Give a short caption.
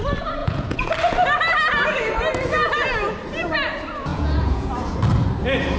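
Volleyball bouncing on the hardwood gym floor and being struck, a scattering of sharp thuds that echo in the large hall, over players' chatter.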